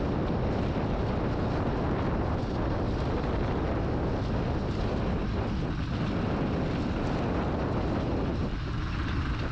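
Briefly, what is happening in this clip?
Steady wind rush on the camera microphone and the rolling noise of a mountain bike riding a wet road.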